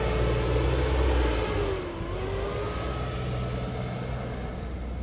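Sherp N 1200 amphibious ATV's diesel engine revving under load as the big low-pressure-tyred vehicle climbs through mud and sand. The engine note dips and the level eases about two seconds in, then it runs on steadily.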